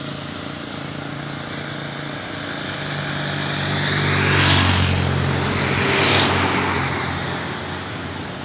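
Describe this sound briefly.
Motor vehicles passing by one after another over a low engine hum, each swelling and fading.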